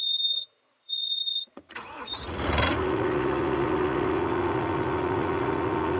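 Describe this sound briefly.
Caterpillar 247B compact track loader's turbo diesel engine: three short high beeps from the dash as the key is turned.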